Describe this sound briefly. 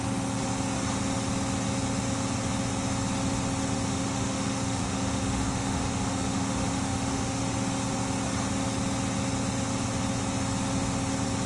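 Case 1570 tractor's diesel engine running with a steady, unchanging drone.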